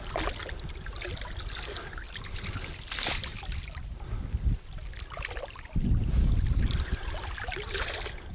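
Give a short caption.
A landing net is swept through shallow, muddy water and lifted out, giving repeated splashes with water trickling and dripping from the mesh. Wind rumbles on the microphone underneath.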